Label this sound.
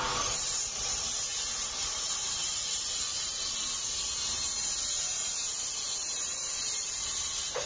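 power tool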